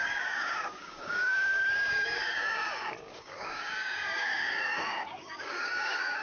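A pig squealing loudly in long, high cries, each lasting a second or more, repeated about four times in a row with short breaks between.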